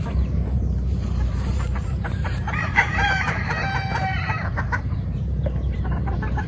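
Chickens clucking and calling. A rooster crows once near the middle, a call about two seconds long.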